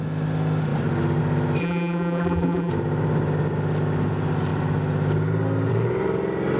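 Tracked armoured personnel carrier's engine running steadily, then revving up near the end as the vehicle pulls away.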